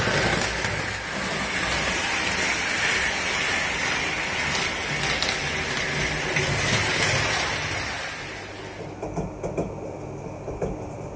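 Piko H0-scale model of the DB VT 612 diesel railcar running steadily along the track, its motor and wheels making a continuous running noise that fades out about eight and a half seconds in. A few faint clicks follow.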